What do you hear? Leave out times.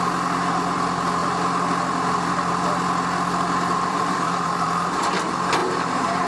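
Diesel engines of heavy construction machinery running steadily: an unbroken drone that holds the same pitch, with no revving.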